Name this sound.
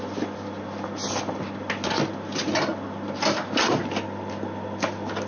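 floppy disk drive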